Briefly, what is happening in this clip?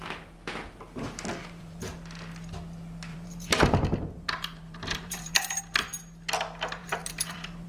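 Keys jangling and clicking while a fire door is handled and locked.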